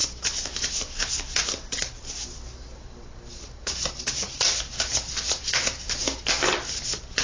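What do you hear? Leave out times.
A deck of oracle cards being shuffled by hand.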